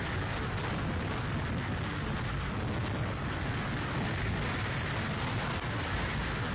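Category 5 hurricane winds and driving rain blowing steadily, with heavy wind buffeting on the microphone.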